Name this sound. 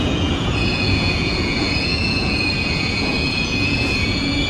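subway train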